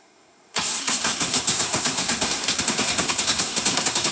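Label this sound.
car engine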